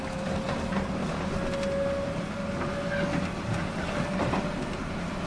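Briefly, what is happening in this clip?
JR East 719 series electric multiple unit running, heard from inside the car: a steady low rumble with a motor and gear whine that slowly climbs in pitch as the train gains speed, and light clicks of the wheels over rail joints.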